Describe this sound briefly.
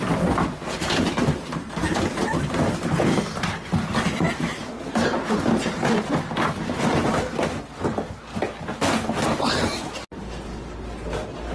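A dog and a person play-wrestling on the floor.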